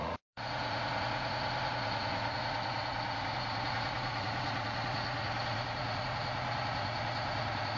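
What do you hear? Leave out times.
A fire truck's Detroit Diesel 6-71TA two-stroke six-cylinder diesel engine running steadily.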